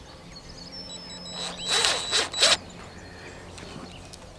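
DeWalt cordless impact driver running briefly about one and a half seconds in, with a high motor whine, as it drives a screw through a stack of washers into a wooden fence post.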